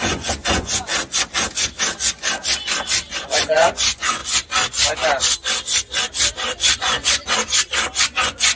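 A block of ice pushed back and forth by hand across the blade of a hand ice-shaver, shaving it into crushed ice. Regular rasping strokes, about four a second.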